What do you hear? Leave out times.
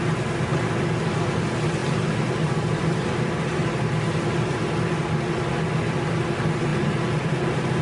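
Steady low hum of a kitchen exhaust fan running over the stove.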